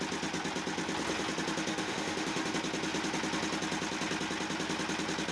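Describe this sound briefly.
S1125 single-cylinder diesel boat engine running steadily. The engine has just been repaired after it quit and could not be throttled.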